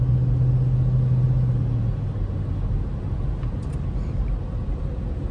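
Chrysler 300 driving, heard from inside the cabin: a steady low engine note that drops away about one and a half seconds in, leaving the low rumble of tyres and road.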